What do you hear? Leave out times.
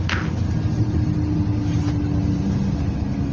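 Steady low rumble of a city bus, heard from inside the passenger cabin.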